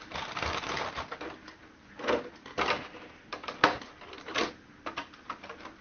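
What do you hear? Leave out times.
Irregular hard plastic clicks and taps.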